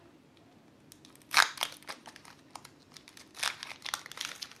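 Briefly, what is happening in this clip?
Foil wrapper of a Pokémon trading-card booster pack crinkling in the hands as it is worked at to get it open.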